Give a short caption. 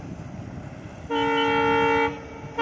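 Twin WDG3A diesel locomotives sounding their air horn.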